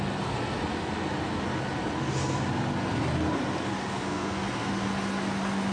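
Vehicle engine idling with a steady hum, swelling briefly about three seconds in.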